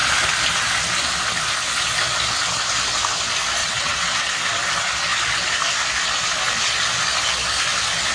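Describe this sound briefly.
Forest creek water running steadily: an even, unbroken rush of flowing water.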